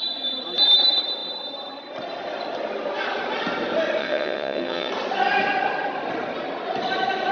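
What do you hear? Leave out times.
Indoor basketball game echoing in a large hall: the ball dribbling on the court, sneakers squeaking, and players and spectators shouting throughout.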